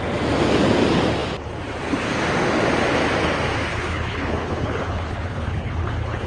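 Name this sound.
wind noise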